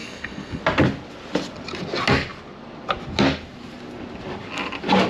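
Wooden kitchen cabinet doors swung shut and a drawer pulled open, a string of sharp knocks and clicks, about eight over five seconds.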